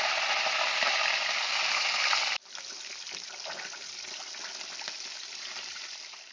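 A fish head sizzling in hot oil in a steel wok: a loud, steady sizzle that drops suddenly to a softer sizzle about two seconds in.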